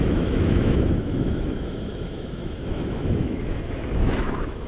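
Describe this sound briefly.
Wind buffeting an action camera's microphone in tandem paraglider flight: a loud, low noise that swells and eases in gusts.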